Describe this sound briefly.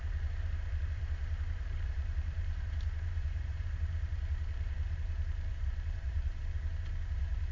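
Cessna 172's piston engine idling steadily, heard from inside the cockpit.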